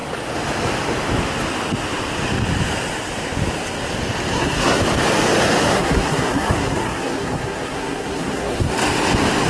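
Sea waves breaking and washing on a rocky shore, a steady surf wash that swells louder about halfway through, with wind buffeting the microphone.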